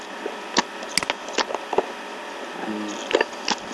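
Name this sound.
computer mouse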